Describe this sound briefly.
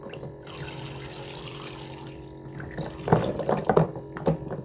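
Toy kitchen sink's faucet running a thin stream of water into the plastic basin, with a steady hum underneath.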